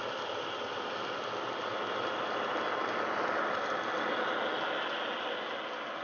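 Model HST's DCC sound decoder playing a Paxman VP185 diesel engine running, heard through the power car's small speaker together with the model running on the track. It grows louder as the power car passes about three seconds in, then eases off as it moves away.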